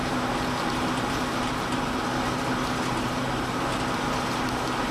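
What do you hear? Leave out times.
Loud, steady rush of blizzard wind and blowing snow with a constant low hum, as an electric commuter train passes along the snow-covered line.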